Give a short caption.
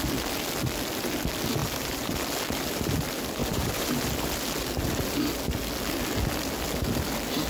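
Steady rain-like patter and hiss of heavy wet snow falling, with irregular low thumps on the microphone.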